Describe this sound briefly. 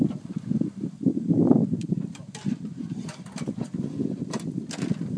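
Brush and branches rustling and cracking as they are pushed aside, with scattered sharp snaps over an uneven low rumble.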